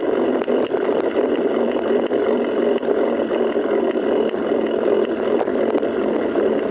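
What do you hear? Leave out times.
Steady rushing noise of a bicycle ride heard through a bike camera's microphone: wind over the mic and tyres rolling on asphalt.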